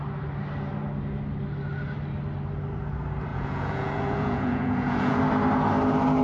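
BMW E90 M3's V8 with an aftermarket exhaust, running at speed on track as the car approaches, growing steadily louder over the last few seconds.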